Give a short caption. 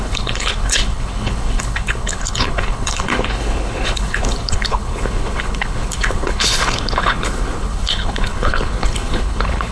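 Cooked crayfish shells cracking and crunching as they are broken open and peeled by hand, with chewing in between. Close to a clip-on microphone, the sounds come as irregular crackles and clicks, some clustered in quick runs.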